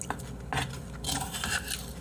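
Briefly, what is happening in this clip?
A spoon and chopsticks clinking and scraping against a bowl while mixing and scooping up rice: a string of short, irregular clicks and scrapes.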